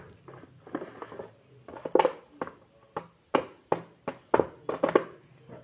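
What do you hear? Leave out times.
Paper rustling and crinkling, with irregular clicks and taps, as a handmade paper blind bag is handled and opened.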